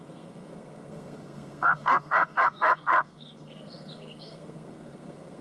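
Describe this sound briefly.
Two loud runs of wild-turkey-style yelps: about ten evenly spaced notes.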